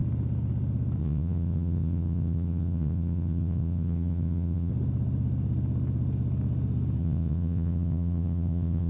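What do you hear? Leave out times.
Touring motorcycle engine running steadily at a constant cruising speed, heard from the rider's seat, with wind and road noise.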